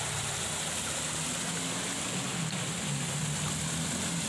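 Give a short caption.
Shallow stream water running over rocks, a steady hiss.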